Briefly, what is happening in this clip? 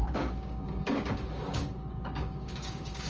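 Someone rummaging through kitchen storage: a few soft knocks and thumps.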